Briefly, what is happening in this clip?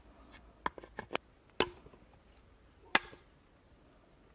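A blade cutting into a green bamboo tube.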